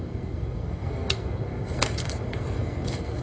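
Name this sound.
paper rustling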